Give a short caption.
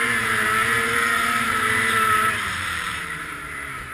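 Ski-Doo 800R snowmobile's two-stroke twin engine running at speed, its pitch rising and falling with the throttle.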